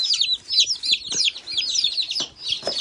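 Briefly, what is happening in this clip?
A brood of day-old chicks from a hatchery box peeping continuously, many short high peeps overlapping. There are a few knocks as the cardboard box is handled.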